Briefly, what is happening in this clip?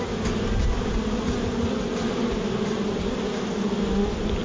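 Many honeybees buzzing at a hive entrance, a steady hum.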